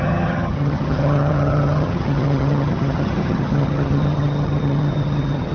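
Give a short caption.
Yamaha MT-07's parallel-twin engine under strong wind noise.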